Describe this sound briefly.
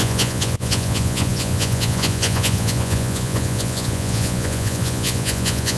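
Barbed felting needle jabbing into coarse, wiry wool.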